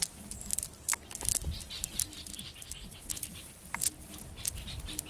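Irregular pattering and sharp ticking as small fish flap on the grass and against the mesh of a cast net being lifted off them.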